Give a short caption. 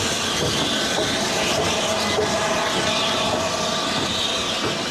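HO-scale model diesel locomotives hauling a container train.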